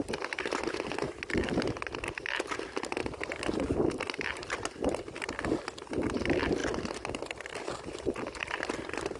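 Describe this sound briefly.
Ice-skate blades carving and gliding on clear black lake ice.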